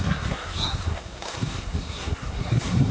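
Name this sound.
footsteps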